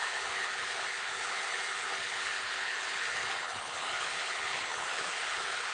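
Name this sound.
hammer drill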